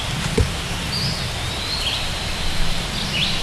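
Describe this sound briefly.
Outdoor ambience.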